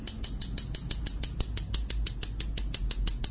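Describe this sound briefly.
Garlic powder being sifted through a fine stainless-steel mesh strainer with a metal spoon.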